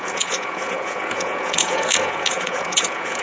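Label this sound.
plastic clicks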